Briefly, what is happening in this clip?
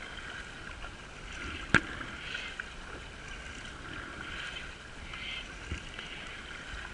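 Kayak paddling on calm water: faint steady water noise.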